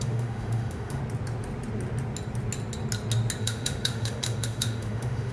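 Metal utensils clicking and tapping, scattered at first and then a quick run of taps through the middle, over a steady low hum.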